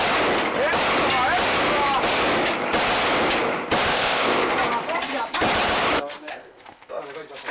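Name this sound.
gunfire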